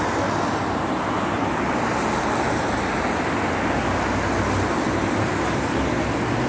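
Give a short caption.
City road traffic.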